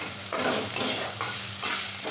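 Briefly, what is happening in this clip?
Steel spatula scraping and stirring an onion-tomato masala frying in a nonstick pan, over a soft sizzle.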